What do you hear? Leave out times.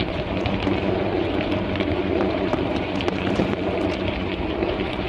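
Garden-scale model train running along its track: a steady mechanical hum with rattling and scattered clicks from the wheels on the rails.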